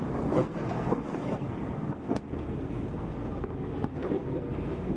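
Off-road 4x4's engine running at low revs as it crawls over rocks, with wind noise on the microphone. A sharp click sounds about two and a half seconds in.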